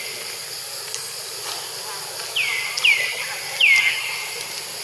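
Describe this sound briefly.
A young monkey crying.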